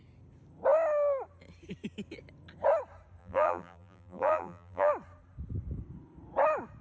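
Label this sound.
dog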